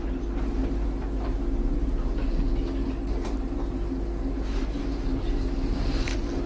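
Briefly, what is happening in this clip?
Steady low hum filling the room, with a few faint short squeaks of a marker drawing on a whiteboard.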